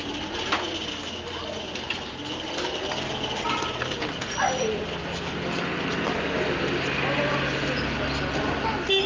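Electric drive motor of a homemade solar-powered mobility-scooter-type vehicle, running with a low steady hum as it moves slowly forward, with faint voices in the background. A brief pitched tone, like a beep, sounds at the very end.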